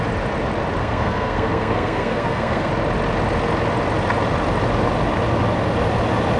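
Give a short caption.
Volvo FH truck's six-cylinder diesel engine running at low speed as the truck and trailer roll slowly closer, growing steadily louder.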